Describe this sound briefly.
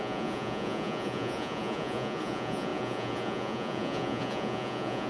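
Propane garage heater running with a steady, loud rushing noise and a low hum.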